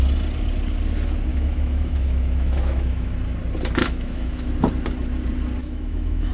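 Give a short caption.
Cadillac Escalade's 6.2-litre V8 idling steadily, with a few sharp clicks and knocks over it.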